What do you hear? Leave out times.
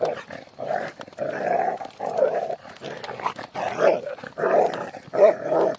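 A dog panting hard.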